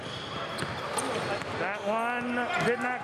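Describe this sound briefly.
Basketball gym ambience during free throws: chatter from players and spectators, a basketball bouncing on the hardwood floor, and short high squeaks from sneakers.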